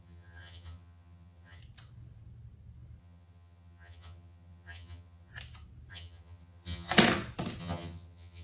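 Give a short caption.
A comb dragging through thick, dry natural hair, with scratchy rustling.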